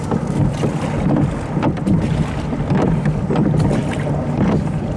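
Oars of a small dinghy being rowed, with a short sharp sound at each stroke, roughly once a second, over a steady rush of wind on the microphone.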